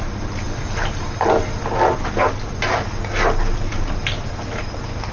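A utensil stirring and scraping in a pot of simmering pork panang curry with coconut cream, in short irregular scrapes and knocks, over a steady low hum.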